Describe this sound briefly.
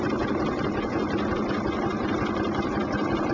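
Bernina sewing machine running steadily at speed, its needle stitching with rapid, even strokes as a quilt is free-motion quilted under the darning foot.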